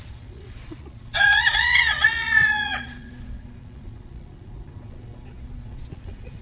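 A rooster crowing once: a single pitched call of about a second and a half that dips and rises a few times before ending, over a steady low hum.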